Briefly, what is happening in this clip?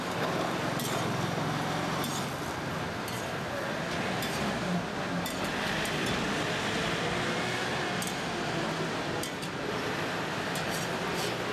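Steady, busy ambience of a market food stall: continuous noise with indistinct voices, broken by occasional sharp clinks and knocks.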